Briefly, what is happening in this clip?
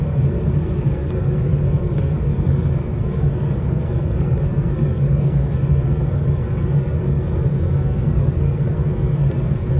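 A steady low hum at an even level, like a machine or room background noise, with no distinct events.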